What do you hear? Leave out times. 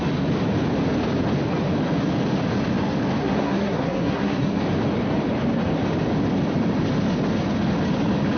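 Freight cars of a long mixed train rolling past close by, with a steady, loud noise of steel wheels running on the rails.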